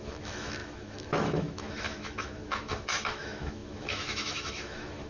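Kitchen utensils handled on a wooden board and counter: a loud knock about a second in, a few lighter clicks and clatters, then a brief scraping rub.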